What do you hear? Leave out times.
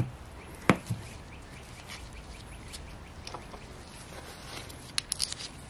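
Mostly quiet, with scattered small metal clicks and clinks as a valve guide driver tool and its washers are handled and set onto an aluminium cylinder head.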